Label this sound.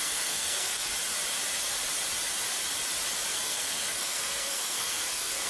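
core drill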